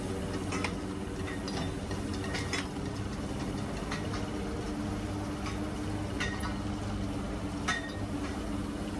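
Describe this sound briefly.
An engine running steadily at an even speed.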